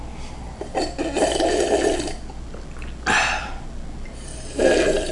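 Ramen noodles and broth being slurped in a few wet pulls: two long slurps and a short one between them.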